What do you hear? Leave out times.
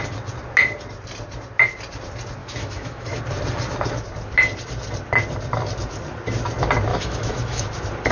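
Hand-worked kitchen utensil striking again and again as chilies and spices are prepared by hand.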